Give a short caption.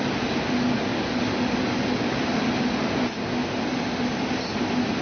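Muratec 21C automatic yarn winder running: a steady, loud machine din with a constant hum under it and occasional faint ticks, with no let-up.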